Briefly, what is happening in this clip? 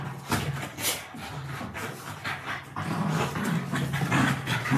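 A Labrador retriever and a German Shepherd puppy growling playfully in bursts while tugging at a pillow, with scattered short knocks throughout.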